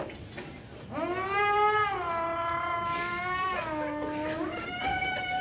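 A performer's voice holding one long, high note, with no words, stepping down in pitch about three and a half seconds in and back up near the end.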